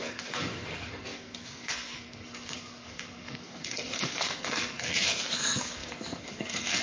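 Gift-wrapping paper being torn and crinkled off a box by hand: scattered crackles and rips, busier and louder in the second half.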